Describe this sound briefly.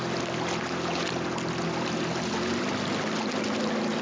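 1987 Force 35 HP outboard motor running steadily as the pontoon boat moves along.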